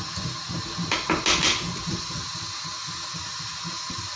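Flour-coated chicken pieces sizzling steadily in hot oil in a wok as another piece goes in, with a few sharp clicks about a second in.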